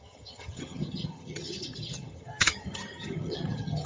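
Metal clicks and scrapes as a clutch spring is levered onto the shoes of a scooter centrifugal clutch with a screwdriver, with one sharp click about two and a half seconds in. A bird calls faintly in the background.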